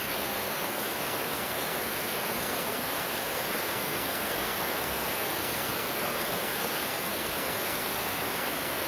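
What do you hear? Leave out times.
Heavy rain falling steadily, an even hiss with no breaks or thunderclaps.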